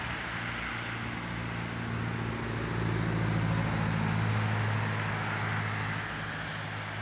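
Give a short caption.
Mercedes-Benz Citaro diesel city bus pulling away and accelerating, its engine note building to its loudest in the latter half.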